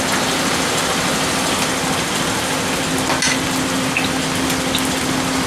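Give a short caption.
A metal spoon clinks a few times against a stainless steel bowl as meat filling is scooped out, over a steady hiss and a low steady hum.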